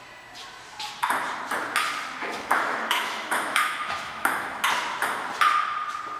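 A table tennis rally: the ball clicking off the paddles and bouncing on the table in quick alternation, roughly three hits a second. Some hits give a short ringing ping. The rally starts about half a second in and ends near the end.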